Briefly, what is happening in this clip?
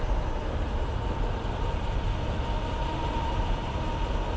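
Wind rushing over the camera microphone and tyres rolling on asphalt as a mountain bike coasts down a paved road at speed, with a faint steady hum that slowly rises in pitch.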